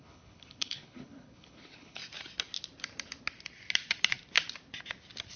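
Close-up ASMR tool sounds: a rapid run of sharp clicks and scrapes from small tools handled right at the microphone. It starts sparse about half a second in and grows dense and louder in the middle.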